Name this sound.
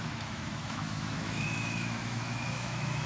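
vehicle engine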